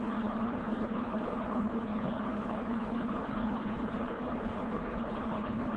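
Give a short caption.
Sapporo subway Tozai Line rubber-tyred train running at speed through the tunnel, heard from inside the car: a steady loud running noise with a low hum and several steady tones.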